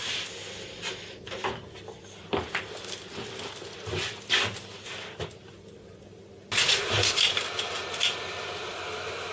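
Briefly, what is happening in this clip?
Irregular clicks, knocks and rattles of the aluminium frame and plastic drag chain of a DIY CNC machine being handled and adjusted.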